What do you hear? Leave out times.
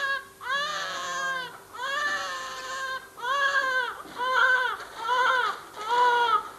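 Newborn baby crying.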